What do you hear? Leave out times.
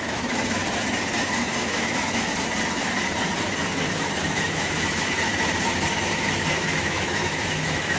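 Miniature steam railway train running along the track.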